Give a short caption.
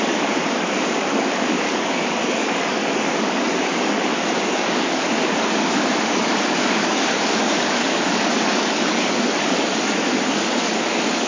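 Floodwater gushing through a dam's sluice gate and churning white against its masonry walls: a loud, steady rush of turbulent water with no let-up.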